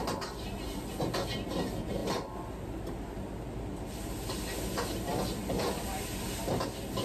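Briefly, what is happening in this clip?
Stir-frying in a wok on a commercial gas wok burner: food sizzling over the burner's steady rumble, with a metal utensil scraping and knocking against the wok.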